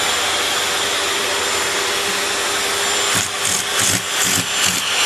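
Vacuum cleaner running, its hose nozzle drawing air with a steady rushing sound and a steady whine. From about three and a half seconds in, the rush wavers and pulses irregularly.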